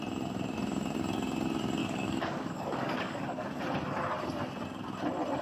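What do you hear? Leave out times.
SANY hydraulic excavator's diesel engine running steadily under load, with repeated loud surges of rock noise as the bucket digs into the stone pile and loose rock falls into the dump truck's steel bed.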